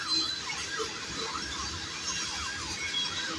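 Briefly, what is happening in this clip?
Tank cars of a freight train rolling past with a low rumble and clicking wheels.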